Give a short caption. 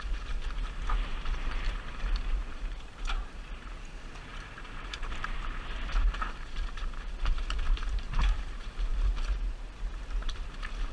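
Mountain bike descending a rocky dirt singletrack: tyres rolling over dirt and stones, with rattles and a few sharp knocks from the bike hitting rocks.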